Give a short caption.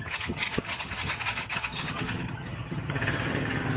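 Metal spoon scraping and clinking against a bowl and a steel pot while chopped fried pork is mixed with its sauce.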